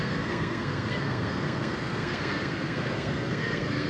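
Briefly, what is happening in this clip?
Heavy motorbike and scooter traffic: many small engines running and passing at once, blending into a steady, loud wash of road noise.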